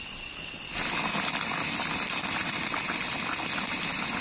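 A pot of curry gravy simmering and bubbling over a wood fire; the bubbling starts suddenly about a second in and then holds steady, with fine crackly ticks. Crickets chirp steadily throughout.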